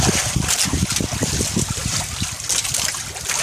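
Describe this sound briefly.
Wind buffeting the microphone in uneven gusts, with water sloshing and splashing against the hull of an outrigger boat on choppy sea.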